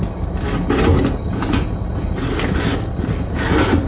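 Metal baking tray scraping and sliding against the inside of a Winnerwell stovepipe oven as the pizza is pulled out: a few short scrapes about half a second in, then louder scraping near the end.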